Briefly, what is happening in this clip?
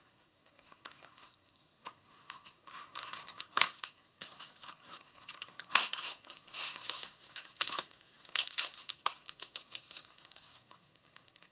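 Cardboard and paper packaging being handled.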